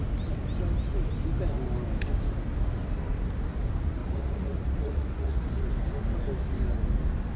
National Dr. Sun Yat-sen Memorial Hall, Taipei City - Play chess
Play chess, A group of men playing chess, Hot weather
Taipei City, Taiwan, 22 June 2015